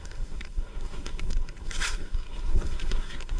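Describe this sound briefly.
Skis running over snow, with a steady low wind rumble on the camera's microphone. Hissing scrapes swell several times as the skis turn.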